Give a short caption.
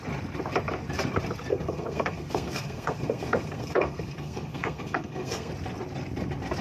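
A small fishing boat's engine running steadily at low revs, with irregular clicks and knocks as the shrimp gillnet is paid out over the wooden side of the boat.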